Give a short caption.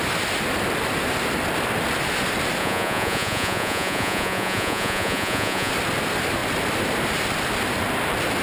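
Airflow rushing over a GoPro mounted on an FPV flying wing in flight: a loud, steady noise without breaks or pitch changes.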